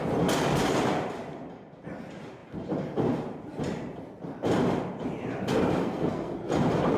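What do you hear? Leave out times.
Bodies hitting and rolling on a wrestling ring's padded canvas: a series of heavy thuds, about eight of them, each echoing in a large metal hall.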